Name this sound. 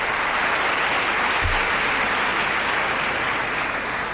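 applause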